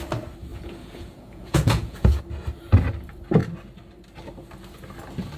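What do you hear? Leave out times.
Irregular wooden knocks and thumps as a cabin floor panel is lifted off a bilge storage locker.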